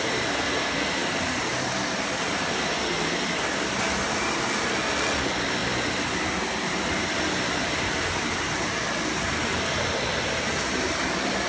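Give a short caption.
Dyson Cinetic Big Ball Animal upright vacuum cleaner running steadily while vacuuming carpet.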